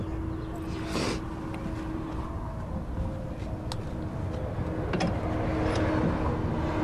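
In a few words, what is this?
metal tools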